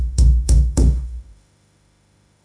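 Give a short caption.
Small hammer tapping a brass-headed tack through a leather rosette into a rocking horse's bridle.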